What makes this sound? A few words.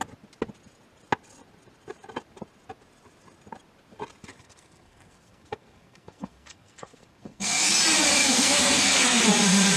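rotary tool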